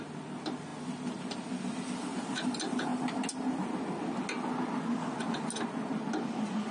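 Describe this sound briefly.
Spanner working the nut of a car's stabilizer-bar link loose.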